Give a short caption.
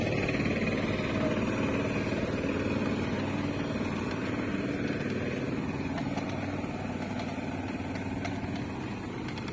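A motor vehicle engine running nearby, a steady low hum that slowly fades away.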